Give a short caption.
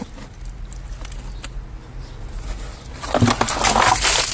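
Kitchen scraps (vegetable peels, onion skins and eggshells) tipped from a bowl into a hole in soil: a few faint clicks.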